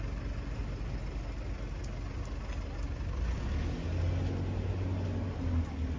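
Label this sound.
road traffic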